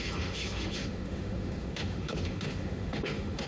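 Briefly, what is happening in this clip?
Black plastic slotted spatula stirring ground beef and diced tomatoes in a nonstick skillet: irregular light taps of the spatula against the pan, with a couple of short scraping swishes.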